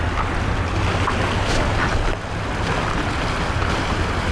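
Wind rumbling on the microphone over small waves washing against the jetty rocks, with a few short clicks.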